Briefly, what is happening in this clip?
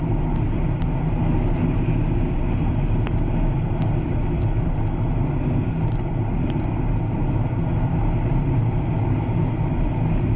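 Snowmobile running at steady trail speed, heard from the rider's seat.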